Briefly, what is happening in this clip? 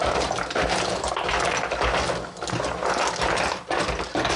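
Wooden jigsaw puzzle pieces, thin three-ply wood, clicking and clattering against each other as a hand sifts through them in their box, in quick irregular small knocks.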